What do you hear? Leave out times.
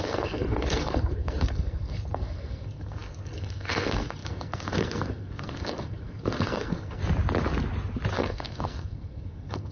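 Footsteps walking over a dry forest floor.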